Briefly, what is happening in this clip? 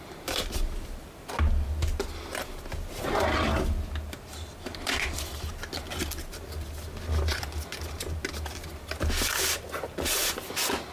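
Cardboard keyboard box being handled and its outer sleeve slid off: scattered taps and knocks.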